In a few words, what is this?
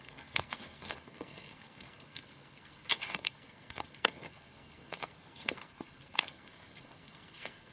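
kitchen handling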